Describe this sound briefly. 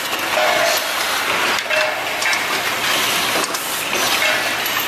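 Automated faucet assembly machine running: a steady mechanical clatter and hiss.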